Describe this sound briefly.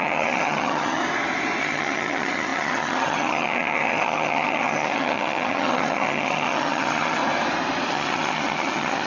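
Hand-held gas torch burning with a steady rushing hiss as its flame heats borax flux in a ceramic melting dish, glazing the dish.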